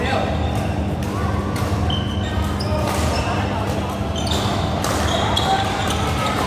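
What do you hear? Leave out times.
Badminton rackets striking a shuttlecock at irregular intervals during a doubles rally, the sharp hits echoing in a large indoor hall. Underneath are a steady low hum and the chatter of people elsewhere in the hall.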